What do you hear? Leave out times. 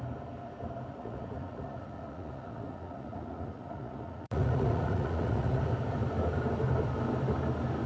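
Plastic-scrap recycling machine with a spinning drum running with a steady motor hum.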